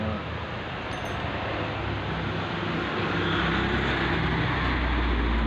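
Passing road traffic: a motor vehicle's engine and road noise building up steadily over several seconds, loudest near the end.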